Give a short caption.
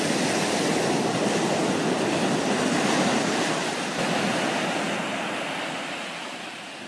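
Ocean surf breaking and washing up onto a sandy beach, its rush swelling and easing several times.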